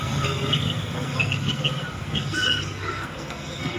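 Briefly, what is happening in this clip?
Baby chicks peeping: short high chirps in quick little runs, with a few light knocks from movement in the wire cage.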